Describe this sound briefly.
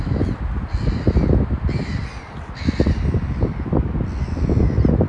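Wind buffeting the microphone in uneven gusts.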